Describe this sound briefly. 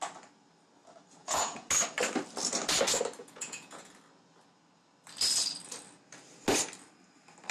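Scattered knocks, taps and clatter of a homemade chain-reaction contraption running: a small ball dropping and rolling through cardboard ramps and tubes, and dominoes toppling one against the next, in irregular bursts of a few hits each.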